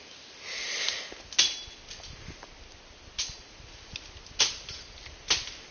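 Branches and brush being snapped and broken by hand: a brief rustling swish about half a second in, then about five sharp cracks roughly a second apart.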